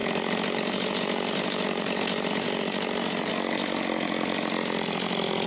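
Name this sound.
chainsaw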